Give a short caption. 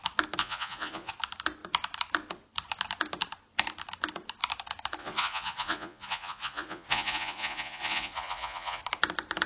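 Typing on mechanical keyboards.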